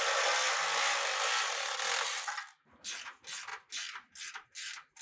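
Cordless electric ratchet running for about two and a half seconds as it spins a bolt down, then stopping. It is followed by a hand ratcheting wrench worked in short back-and-forth strokes, about three clicking bursts a second, as the bolt is snugged by hand.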